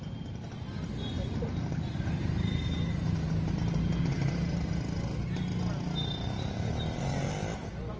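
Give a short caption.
Street traffic: motorbike and vehicle engines running steadily.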